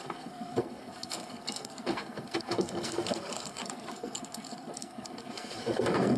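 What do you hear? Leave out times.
Wooden pallet knocking and scraping against the boat's gunwale and the dinghy as it is hauled over the side and set down in the dinghy.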